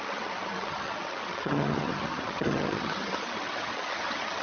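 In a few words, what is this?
outdoor ambience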